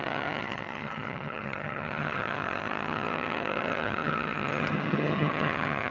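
Bombardier CRJ900's two rear-mounted General Electric CF34 turbofans running as the jet rolls out along the runway after landing: a steady jet rush with a faint whine. Low gusty rumbles on the microphone come in over the last couple of seconds.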